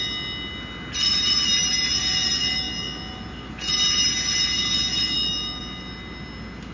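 Altar bells shaken in bright jingling rings: one dying away at the start, then two more, about half a second in and near three and a half seconds in, each lasting about a second and a half before fading. They are rung as the signal of the elevation of the consecrated host.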